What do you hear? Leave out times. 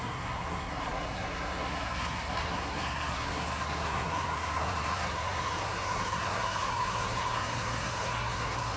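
Engine of a walk-behind double-drum roller compactor running steadily as it rolls and compacts the soil fill over foundation footings.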